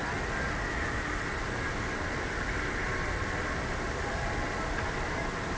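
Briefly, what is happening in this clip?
Steady background noise of an ice hockey rink during play, with faint voices from the stands mixed into it.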